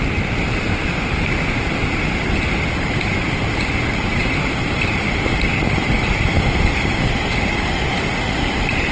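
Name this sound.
creek water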